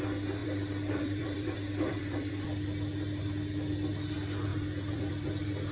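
Steady machine hum: a low drone with a constant mid-pitched tone over faint hiss, cutting in abruptly at the start and holding unchanged.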